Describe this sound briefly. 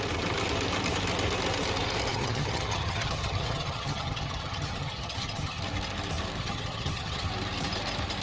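Walk-behind chain trencher running steadily, its small petrol engine driving the digging chain through grassy soil.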